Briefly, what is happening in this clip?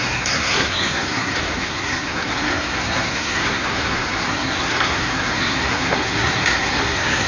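Steady rain falling on wet gravel and puddles, with runoff water running over the ground.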